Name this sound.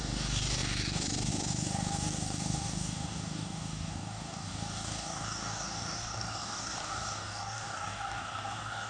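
motor vehicle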